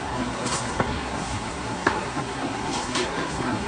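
A metal spoon pressing and crushing bird's eye chilies in a glass bowl, with a few light clinks of spoon on glass over a steady low rumble.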